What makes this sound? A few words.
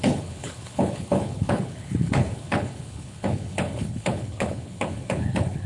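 digging tool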